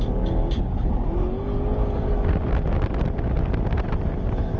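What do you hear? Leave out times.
A Toyota 1UZ V8 in a drifting Nissan S13, heard from inside the cabin, its revs rising and falling under throttle while the tyres skid and squeal.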